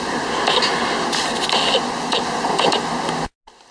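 Wood burning in a rocket stove, crackling with irregular sharp pops over a steady hiss, under a coffee percolator that has just begun to perk. The sound cuts off suddenly about three and a half seconds in.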